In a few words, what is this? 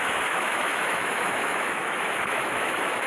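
surf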